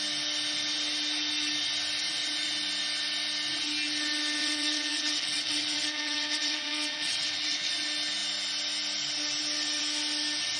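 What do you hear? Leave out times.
1325 CNC router carving a relief pattern into an MDF door panel: the spindle runs with a steady whine over the hiss of the bit cutting.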